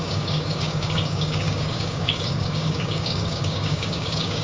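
Chicken frying in hot oil, a steady sizzle with irregular crackles, over the low steady hum of the cooker-hood extractor fan.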